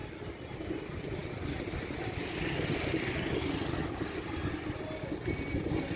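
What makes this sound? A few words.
car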